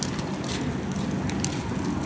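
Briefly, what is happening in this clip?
Street fire crackling.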